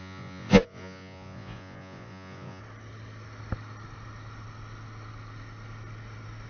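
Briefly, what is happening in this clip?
Steady low engine drone that holds even throughout.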